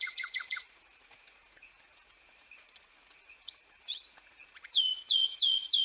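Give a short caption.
Lawes's parotia calling: several short bursts of rapid, sharp repeated notes, the last a fast buzzy trill, over a steady high-pitched background drone.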